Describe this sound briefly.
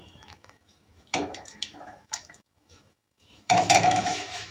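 Steel ladle scooping thick dal from a steel pan and pouring it into a ceramic bowl: quiet sloshes, drips and light clinks of metal on metal and china.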